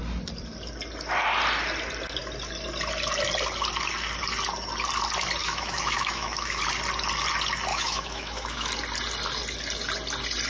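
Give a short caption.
Hot water tap running steadily into a sink.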